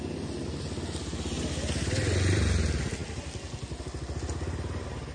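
A motorcycle engine coming up close and passing, loudest a little before halfway through, then running lower and fading off near the end.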